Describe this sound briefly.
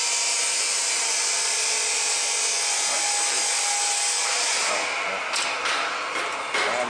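Steel wire being hand-fed into a chain link fence machine's feed guides and mold: long stretches of steady metallic scraping, broken by irregular clanks and rattles.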